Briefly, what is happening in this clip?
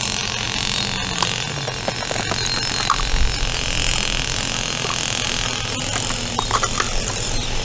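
Hand digging in a stony pit: soil and gravel scraped and scooped, with scattered sharp clicks of stone against stone or tool.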